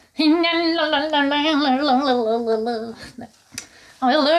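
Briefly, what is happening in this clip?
A woman singing a wordless tune.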